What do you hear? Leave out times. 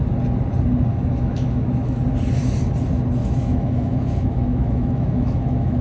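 A coloured pencil scratching faintly on paper as it colours, over a steady low background hum.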